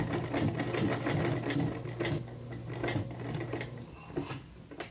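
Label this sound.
sewing machine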